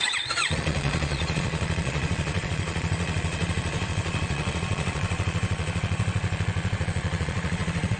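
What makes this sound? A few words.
motorcycle engine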